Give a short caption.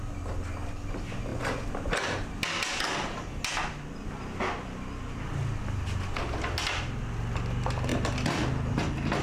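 Irregular knocks and taps of workshop hand-tool work on the motorcycle, a dozen or more strikes spaced unevenly, over a low steady hum.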